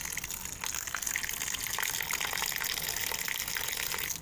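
A thin stream of water pouring into a metal pressure cooker, splashing onto sliced onions and spice powders; the pour stops abruptly near the end.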